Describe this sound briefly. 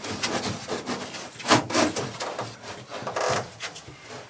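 Plywood board being shifted by hand, rubbing and scraping with a few sharp knocks.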